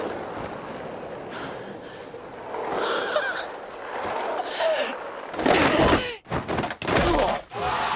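Crowd cheering and yelling, many voices at once, getting louder; between about five and a half and seven and a half seconds in, a run of loud, choppy noise that cuts in and out.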